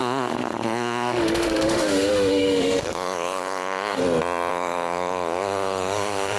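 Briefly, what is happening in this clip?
Small moped engines running at high revs, their pitch rising, falling and wavering.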